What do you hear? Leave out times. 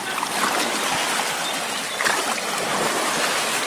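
Shallow seawater washing and lapping over a pebble shore, a steady watery hiss.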